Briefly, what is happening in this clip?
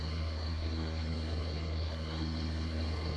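Cummins ISC inline-six diesel of a 1999 Nova Bus RTS, heard from inside at the rear, idling steadily.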